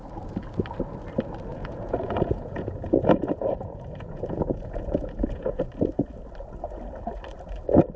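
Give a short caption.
Muffled underwater sound picked up by an action camera in its waterproof housing: a low rumble of moving water with scattered clicks and knocks.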